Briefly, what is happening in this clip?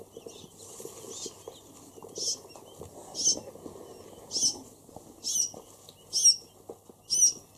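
Newly hatched quail chicks peeping.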